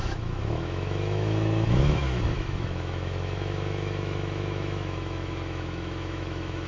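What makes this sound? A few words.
engine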